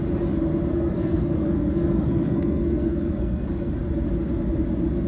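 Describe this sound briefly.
Steady, loud vehicle rumble with a constant low drone.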